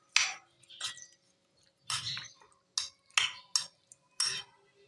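A metal spoon stirring raw chicken cubes coated in egg and cornflour in a bowl: about eight short, irregular wet squelching and scraping strokes.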